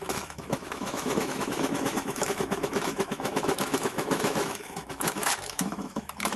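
Dozens of small plastic car-shaped candy toys clattering as they pour out of a clear plastic jar onto a tabletop: a dense rattle of knocks for about five seconds, then a few separate knocks as the last ones tumble out.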